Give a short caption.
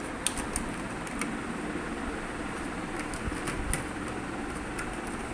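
Light clicks and taps of a plastic blister pack and small makeup items being handled and set down on a wooden dresser top, a few scattered through, over a steady room hiss.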